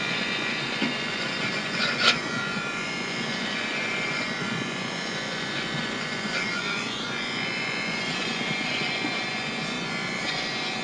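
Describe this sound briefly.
BaByliss for Men i-stubble electric beard trimmer running steadily as it is drawn over neck and jaw stubble.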